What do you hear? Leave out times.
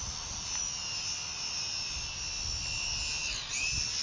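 Radio-controlled model airplane's motor and propeller with a steady high whine.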